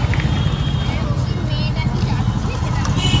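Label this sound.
street traffic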